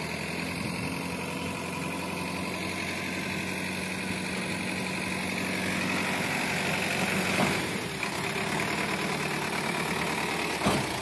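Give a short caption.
Sonalika DI 750 tractor's diesel engine running steadily while it powers the hydraulic tipper raising the loaded trailer bed.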